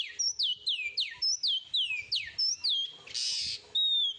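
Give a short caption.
Oriental magpie-robin (kacer) singing loudly in fast runs of sharp, downward-sweeping notes.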